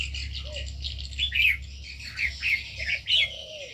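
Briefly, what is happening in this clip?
Aviary birds chirping and calling.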